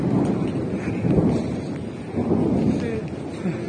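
Rolling thunder: a long, uneven low rumble that swells and fades, with rain falling.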